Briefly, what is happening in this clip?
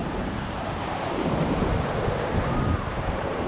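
Small sea waves washing up on a sandy shore, with wind buffeting the microphone in a low rumble.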